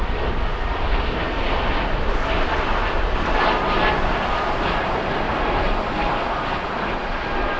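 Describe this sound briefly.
Jet engine noise of a departing Airbus A220-300 climbing after takeoff, a steady rumble from its Pratt & Whitney PW1500G geared turbofans at takeoff power.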